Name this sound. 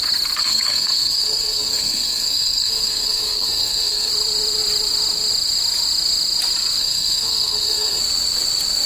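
insects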